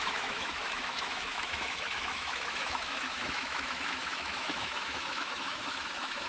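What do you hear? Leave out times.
Shallow hot-spring-fed creek water rippling over stones, a steady rush close by, which starts and stops abruptly with sudden cuts.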